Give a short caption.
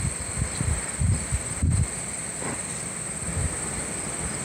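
Steady chorus of insects, a continuous high trill, with scattered low thumps on the microphone.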